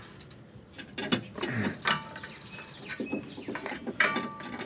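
A wrench being worked on a tie rod end nut in a car's front suspension: irregular metallic clicks, with short squeaky tones about two seconds in and again near the end.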